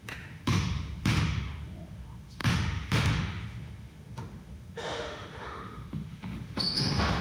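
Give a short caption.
Basketball bouncing on a gym floor.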